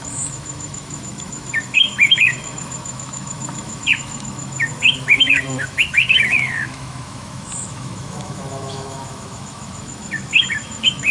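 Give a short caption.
Red-whiskered bulbuls singing.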